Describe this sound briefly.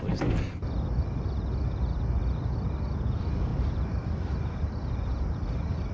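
Crickets chirping in an even, repeating rhythm over a faint hiss.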